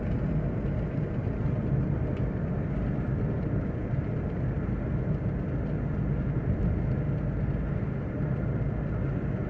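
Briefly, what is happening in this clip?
Steady road noise inside a moving car's cabin: a low engine and tyre rumble on asphalt at cruising speed.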